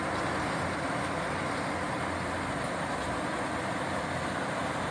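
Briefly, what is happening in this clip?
Hot-mix bitumen (asphalt) plant running: a steady, even machinery noise from its diesel-fired burner and blower and its conveyors.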